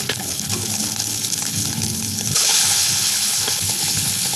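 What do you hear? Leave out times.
Food frying in a hot pan.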